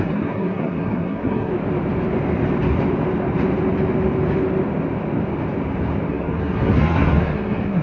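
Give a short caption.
Interior sound of a VDL Citea LLE city bus driving along at a steady speed: its Cummins ISB6.7 engine drones steadily under road and tyre noise.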